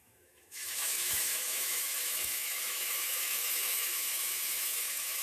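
Fresh curry leaves dropped into hot tempering oil with cumin and asafoetida, bursting into a loud sizzle just under a second in that then carries on steadily as the leaves fry.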